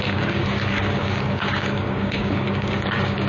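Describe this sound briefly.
Plastic courier mailer being cut open and torn by hand, crinkling and crackling with scattered sharp clicks, as a bubble-wrapped package is pulled out.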